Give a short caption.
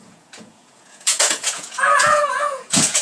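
Scattered sharp clicks, knocks and thumps of toy blasters and children moving about during a Nerf fight.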